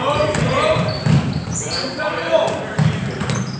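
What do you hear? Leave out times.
Basketball game in a gymnasium: a ball bouncing on the hardwood court among players' and spectators' shouting and talk, echoing in the large hall.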